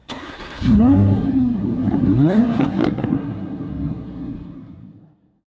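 An engine revving several times, its pitch rising and falling. It starts suddenly, is loudest about half a second in, and fades away before the end.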